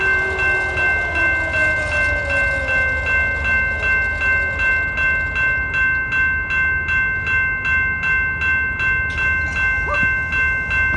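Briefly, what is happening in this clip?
Railroad grade-crossing warning bell ringing in a steady, even rhythm while the crossing signals are active.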